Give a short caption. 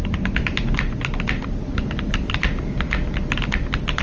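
Continuous fast typing on an OwLab Voice 65 gasket-mount mechanical keyboard with lubed ZealPC Tealios V2 linear switches, a PE plate, plate and case foam, and GMK keycaps: a dense, even run of keystrokes.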